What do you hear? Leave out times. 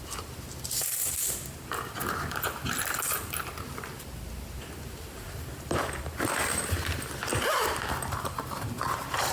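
Hands handling small silicone and plastic toy cases over a glass bowl of slime: irregular rustling and scraping.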